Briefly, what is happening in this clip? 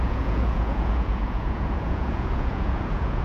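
Street traffic on wet roads: a steady din of cars.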